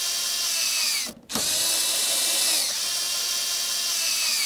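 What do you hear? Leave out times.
Cordless drill/driver spinning a 7 mm socket to tighten the sill plate's mounting screws, in three runs of steady motor whine. The last run is the longest, and each run ends with the whine falling in pitch as the motor slows.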